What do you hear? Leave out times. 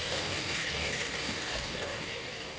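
Handheld electric power tool running under load on a leaf-spring eye bushing: its motor note holds.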